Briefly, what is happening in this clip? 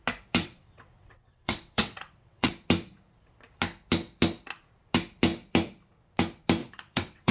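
Hammer tapping on a socket held on a 6905-2RS sealed ball bearing, driving the bearing into a heated wheel hub.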